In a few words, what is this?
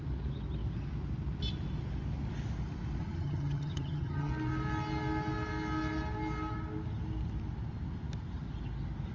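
train horn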